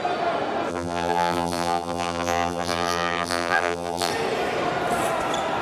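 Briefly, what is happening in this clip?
Fencers' shoes stamping, tapping and squeaking on the fencing strip as they advance and retreat, over a steady murmur of voices in a large hall.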